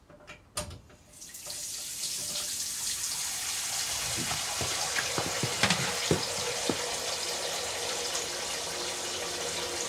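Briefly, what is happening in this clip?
Tap running into a sink in a steady stream.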